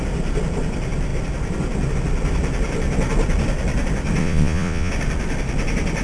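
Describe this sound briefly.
A steam-hauled passenger train heard from inside a carriage, running steadily at speed: a continuous low rumble of wheels on the rails and carriage noise.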